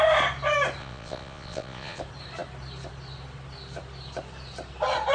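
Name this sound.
cleaver chopping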